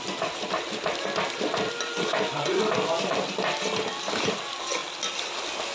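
A spatula stirs and scrapes chicken pieces around a kadai (wok), with repeated irregular scrapes against the pan. Under the scraping, the chicken sizzles as it fries in a thick masala.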